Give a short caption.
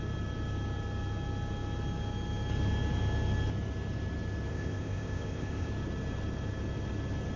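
Helicopter cabin noise in flight: a steady low rotor drone with a constant high whine from the engine and gearbox.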